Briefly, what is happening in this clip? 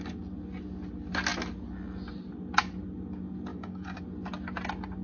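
Irregular small plastic clicks and taps as hands handle an opened Fashion Polly (Polly Pocket) plastic carry-case playset and its tiny plastic accessories, over a steady low hum.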